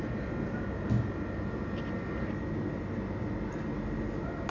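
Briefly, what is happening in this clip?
Salted water at a rolling boil in a large steel pot, bubbling steadily under a faint steady hum.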